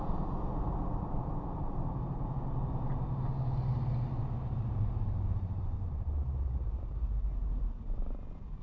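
Car engine and road noise heard from inside the moving car. The engine note falls from about three and a half seconds in as the car slows, and the sound grows quieter near the end.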